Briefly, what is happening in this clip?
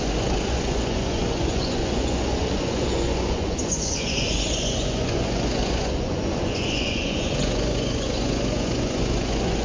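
Go-kart engine running steadily, heard close up from the kart itself, with repeated short bursts of tyre squeal on the smooth indoor track floor as the kart goes through the corners.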